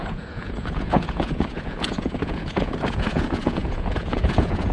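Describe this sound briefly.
Mountain bike ridden down a stony dirt singletrack: tyres rolling over roots and rocks while the bike rattles in quick, irregular clicks and knocks, over a steady low rumble of wind on the bike-mounted camera.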